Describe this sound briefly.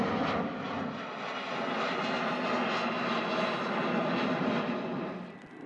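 Turbofan engines of jet airliners climbing out overhead after takeoff, a steady engine sound with many whining tones: a Boeing 737 first.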